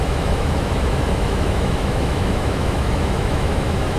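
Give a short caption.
Steady, unbroken rushing noise of an Airbus A320 in flight, heard inside the cockpit: airflow and engine noise, heaviest in the low range.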